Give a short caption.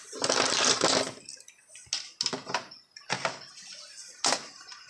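Handling noise: an irregular series of sharp clicks and knocks.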